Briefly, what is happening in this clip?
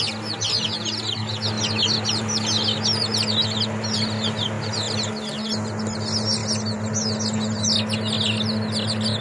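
A flock of week-old chicks peeping nonstop.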